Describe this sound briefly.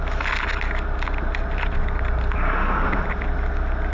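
Steady low rumble of a car's interior, with many sharp clicks and a few louder rustling scrapes of a small handheld camera being moved and knocked about.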